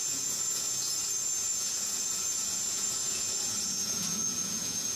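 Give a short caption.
Loud, steady whine and rush of the cooling and ventilation machinery in an underground LHC detector cavern, several high-pitched tones held over an even hiss of air.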